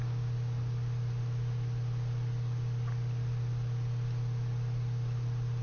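Steady low electrical hum with a light hiss, unchanging.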